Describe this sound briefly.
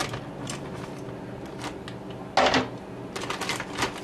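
Metal kitchen tongs and a plastic zip-top bag handled over a disposable foil pan: scattered light clicks and taps.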